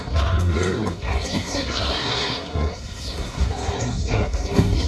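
Pigs grunting.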